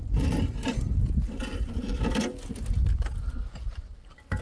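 Hollow concrete blocks being handled: scraped and rubbed against one another as they are lifted and set into place, with a sharp knock near the end.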